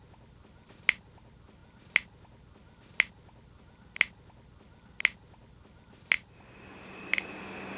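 Eight single finger snaps, evenly spaced about one a second. A faint steady hum comes in near the end.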